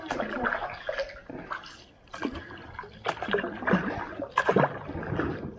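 Kayak paddle strokes: the blade dipping and splashing in the river, water dripping and trickling off it in irregular bursts.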